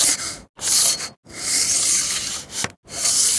Telescopic tool extend
Extending a telescopic tool.
A pair of Sennheiser ME64s into a Tascam DR40.
telescope, garden, metal, metallic, tool, telescopic, extend